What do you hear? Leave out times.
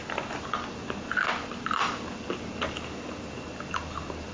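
Close-miked chewing of a mouthful of veggie burger.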